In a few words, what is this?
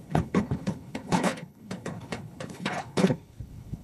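hand tools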